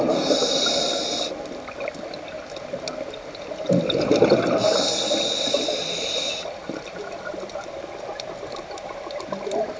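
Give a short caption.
Scuba diver breathing through a regulator underwater.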